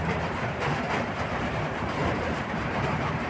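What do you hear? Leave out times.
Steady, even background noise with no rhythm, broken by a few brief soft knocks.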